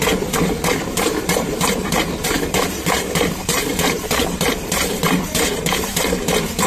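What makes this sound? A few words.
hand milking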